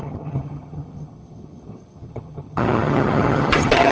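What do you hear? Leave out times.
Skateboard wheels rolling on concrete, broken by several sharp clacks of tail pops and board landings.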